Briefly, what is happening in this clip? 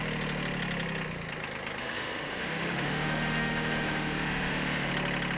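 Kubota B7100 tractor's 16 hp three-cylinder diesel running.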